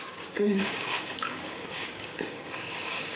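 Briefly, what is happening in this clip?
Close-miked eating sounds.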